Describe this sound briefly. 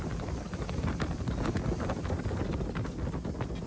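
Strong wind buffeting the microphone: a loud, steady low rumble with scattered crackles.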